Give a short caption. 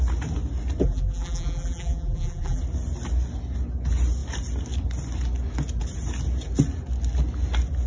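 Soft yeast bread dough being kneaded by hand on a floured table: faint, irregular pushing, folding and patting sounds over a steady low hum.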